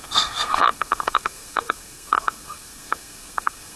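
A short rustle, then a quick run of sharp clicks and knocks. The loudest comes about a second in, six or so follow in rapid succession, and a few scattered ones come near the end.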